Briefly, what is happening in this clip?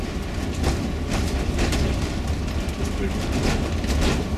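Tour coach heard from inside the cabin while driving: a steady low engine and road rumble, with occasional sharp clicks and rattles.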